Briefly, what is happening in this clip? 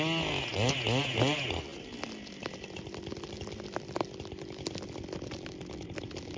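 Gas chainsaw cutting a snow-covered log, the engine held at high revs in long steady stretches, with its pitch sagging and climbing in between as the throttle eases and opens again.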